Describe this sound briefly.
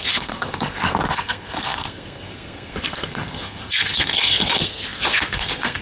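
Pages of a paper photobook being turned by hand.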